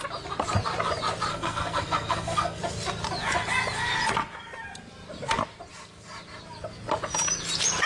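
A long knife chopping through a whole tuna on a cutting board: three heavy chops a second or so apart. Chickens cluck around it, and a rooster crows loudly near the end.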